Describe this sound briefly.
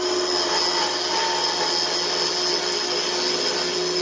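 Wood lathe spinning a walnut blank while a bit in the tailstock drill chuck bores its centre hole.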